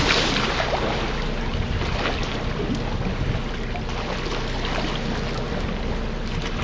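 Steady wind noise and low rumble on a boat deck, with one sharp knock right at the start and faint scattered ticks after it.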